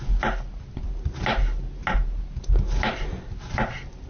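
Kitchen knife slicing a peeled banana into rounds, the blade knocking on a wooden cutting board about five times, roughly once a second.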